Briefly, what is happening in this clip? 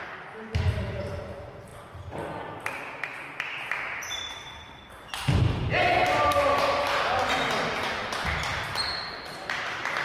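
Celluloid-type table tennis ball clicking back and forth between rubber paddles and the table in quick rallies.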